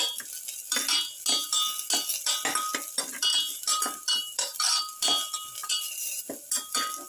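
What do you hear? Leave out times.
A spatula stirring and scraping garlic cloves and shallots around a stainless steel pan.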